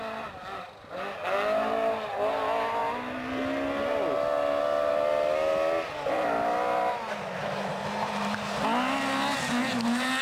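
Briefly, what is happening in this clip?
Two-wheel-drive rally cars at full throttle on a gravel stage, their engines revving up and dropping back over and over with gear changes and lifts through the corners.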